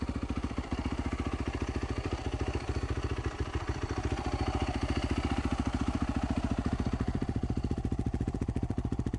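Fuel-injected single-cylinder four-stroke engine of a 2010 Yamaha YZ450F dirt bike idling steadily, with a fast, even beat through the exhaust.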